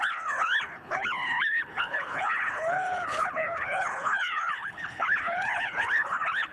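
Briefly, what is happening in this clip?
An emergency siren wails in slow rising and falling sweeps.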